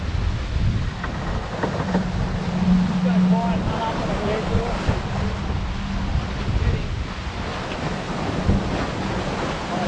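Wind buffeting the microphone and water rushing and splashing along the hull of a Fareast 28R sailboat surging downwind under spinnaker, with a steady low hum that comes and goes.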